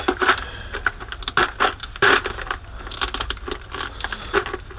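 Tape being pulled off a clear plastic organiser case, in scratchy rips, with sharp plastic clicks and the small aluminium blind rivets inside rattling as the case is handled. The loudest clicks come about one and a half and two seconds in, and a burst of ripping follows about three seconds in.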